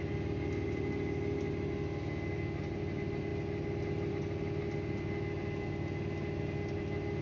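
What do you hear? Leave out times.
John Deere 4066R compact tractor's diesel engine running steadily as it drives along pulling the spray boom.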